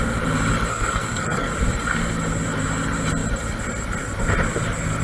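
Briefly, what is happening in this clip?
Jet ski engine running steadily over the rush of churning water and wind.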